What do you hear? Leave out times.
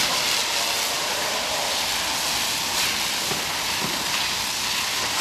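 Fire hose water stream spraying onto a burning truck: a steady rushing hiss of water and fire with water splashing on the wet concrete.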